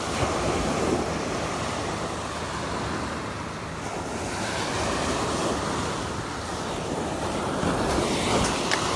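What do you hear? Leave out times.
Small waves breaking and washing up a pebble beach.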